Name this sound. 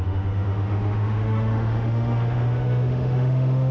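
aircraft engine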